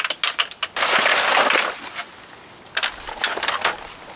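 Hard plastic grille parts clicking and clattering as retaining tabs and clips are pried out and the grille is handled, with a scraping sound lasting under a second about a second in and a few more clicks near the end.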